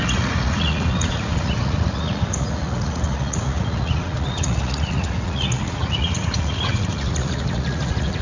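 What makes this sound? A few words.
car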